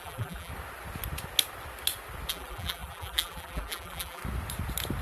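Plastic fidget cube clicking under the fingers: about a dozen sharp, irregular clicks starting about a second in, over low handling rumble.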